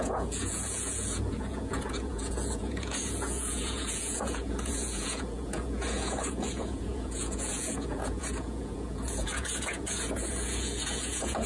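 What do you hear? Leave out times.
Thick pages of a coloring book being turned and smoothed flat by hand.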